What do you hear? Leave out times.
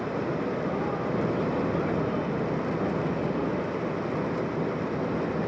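Steady cabin noise of an Airbus A320-232 in flight: its IAE V2500 turbofan engines and the airflow along the fuselage, heard from a window seat over the wing while the airliner climbs through cloud.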